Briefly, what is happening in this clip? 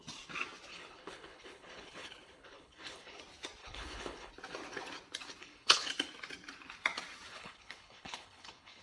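Handling noises of packing: irregular rustling, light knocks and clicks as a soundbar's adapter, cables and plastic bags are put into a cardboard box.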